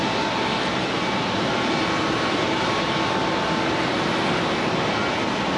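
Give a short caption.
Jet engine noise from a Boeing 737-800 airliner's CFM56 turbofans on its takeoff roll, heard as a steady noise.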